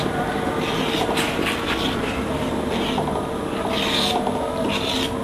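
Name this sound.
wok stirring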